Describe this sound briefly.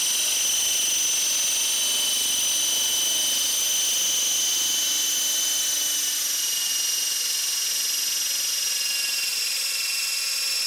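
Electric RC helicopter's motor and redesigned gearbox with its 130-tooth main gear, running on a test run with a steady high-pitched gear whine.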